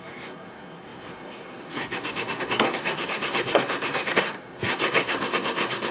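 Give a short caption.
Soft balsa being hand-sanded with 80-grit sandpaper on a sanding block: rapid scratchy back-and-forth strokes.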